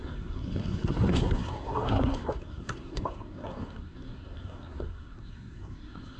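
Water splashing and sloshing with small knocks and clicks, loudest for a second or so about a second in, then scattered faint ticks.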